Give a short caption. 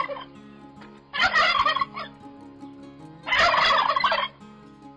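Domestic turkey toms gobbling.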